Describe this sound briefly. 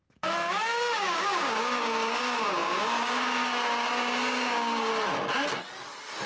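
Handheld electric drill boring holes through the steel bracket and mower deck.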